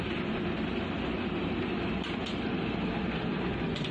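Ship's machinery running: a loud, steady low drone.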